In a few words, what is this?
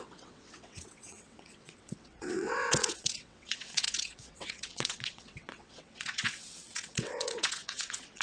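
cat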